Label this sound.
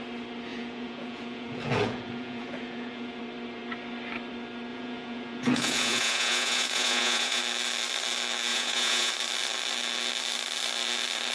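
welder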